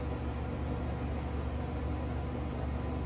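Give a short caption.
Steady low mechanical hum, even in level throughout, from a running Pit Boss vertical pellet smoker's fan.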